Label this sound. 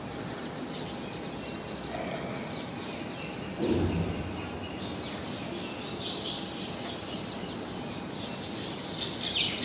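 insects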